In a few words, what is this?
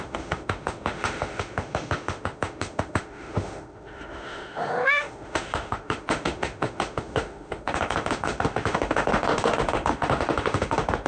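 cat patting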